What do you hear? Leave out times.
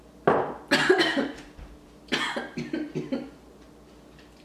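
A young woman coughing hard in three bouts, each a run of sharp coughs, muffled into the crook of her elbow, right after a sip of coffee.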